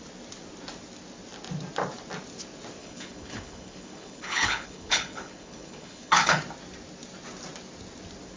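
An egg frying in a Copper Chef square ceramic nonstick pan, with a steady faint sizzle. A few short clatters of a utensil against cookware come about one and a half, four, four and a half and six seconds in.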